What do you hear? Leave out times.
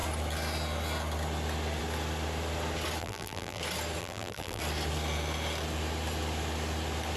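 Hyundai 55W-9A wheeled mini excavator's diesel engine running steadily while it digs, with scattered sharp knocks and scrapes of the bucket in soil and stones.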